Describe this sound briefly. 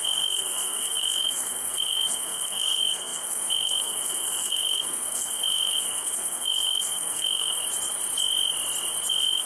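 Summer night insect chorus.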